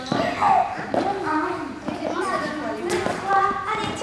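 Children's voices chattering and calling in a large hall, with a couple of soft thuds early on as big foam dice land on the floor mat.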